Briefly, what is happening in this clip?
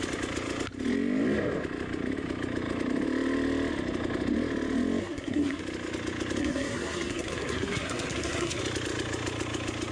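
KTM 300 two-stroke dirt bike engine revving in short, uneven bursts and blips under load on a rocky climb.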